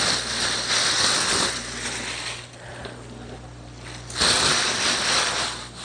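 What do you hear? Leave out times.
Handling sounds as a head of broccoli is fetched and laid on a cutting board.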